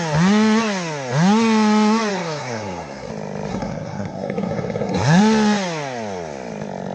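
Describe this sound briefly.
Two-stroke top-handle chainsaw run in repeated bursts of full throttle, about a dozen in all, each rising fast to full speed and dropping back toward idle.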